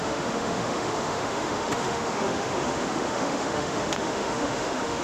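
Steady rush of a flowing river, with two faint clicks about one and a half and three and a half seconds in.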